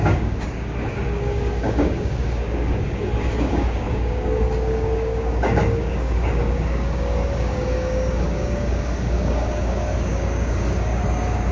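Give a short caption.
Keihan 3000 series electric train running, heard from the driver's cab.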